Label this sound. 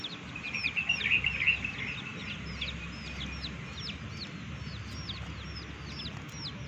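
chick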